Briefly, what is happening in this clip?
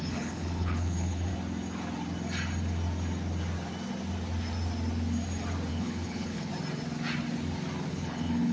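Low, steady engine rumble that wavers a little in strength, with faint short knocks or splashes now and then.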